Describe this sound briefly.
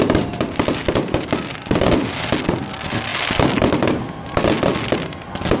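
Fireworks display.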